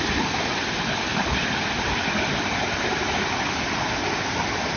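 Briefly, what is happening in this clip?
Steady rush of floodwater pouring through a breach in an earthen dam, with a few faint ticks.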